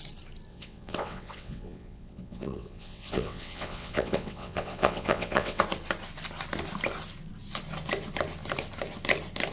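Sponge scrubbing a wet, soapy ceramic washbasin: quick, scratchy rubbing strokes in rapid succession, starting about three seconds in and easing off near the end.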